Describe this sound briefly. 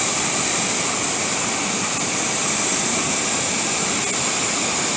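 Mountain stream rushing over rocks and small cascades, a steady unbroken hiss of water.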